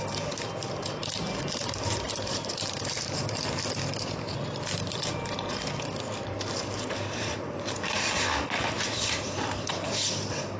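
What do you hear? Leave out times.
Clear plastic zip-lock bags of LEGO parts crinkling and rustling as they are handled, in irregular sharp crackles.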